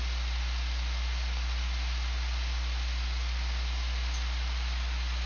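Steady low electrical hum with faint hiss, the recording's background noise in a pause with no speech.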